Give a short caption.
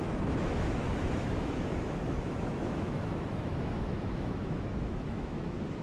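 Ocean surf breaking on a rocky shore: a continuous heavy rush of water that swells louder as waves break, with wind buffeting the microphone.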